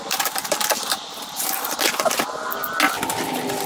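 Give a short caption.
Utility knife slitting the packing tape and cardboard of a shipping box, with irregular sharp clicks and scraping.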